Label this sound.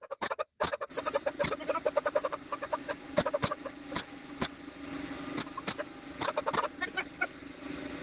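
nail gun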